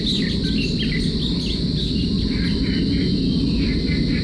種瓜路6號, Puli Township - Early morning
Bird calls, Frogs sound, Early morning, Cicadas cry, Distance aircraft flying through
Puli Township, Nantou County, Taiwan, 10 June 2015, ~06:00